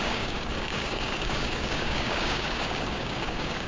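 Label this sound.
rain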